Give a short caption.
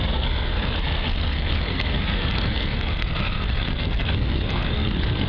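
A Class 66 diesel freight locomotive, with its two-stroke EMD V12, passing close by at the head of a train of hopper wagons.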